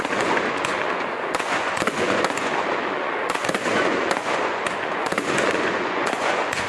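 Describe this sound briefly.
A 225-shot consumer firework cake firing nonstop: a dense run of sharp launch pops and bursts.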